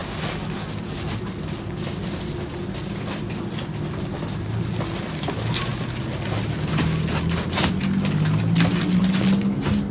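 Plastic tarp crinkling under a person's shifting weight, with scattered light taps and clicks; a low hum comes in about halfway through.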